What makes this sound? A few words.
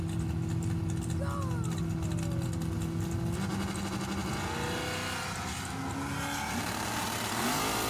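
race car engine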